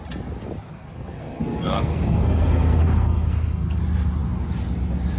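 A steady low engine hum, typical of a vehicle idling, swells in about one and a half seconds in and then holds even.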